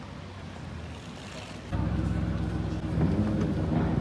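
Low street and traffic noise at first, then, about two seconds in, a sudden switch to the louder, steady idle of an Audi RS6 Avant's twin-turbo V8 at close range.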